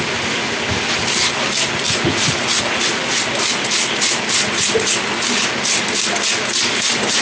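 A cooked potato being scraped out by hand: quick, even scraping strokes, about four a second, starting about a second in and stopping near the end.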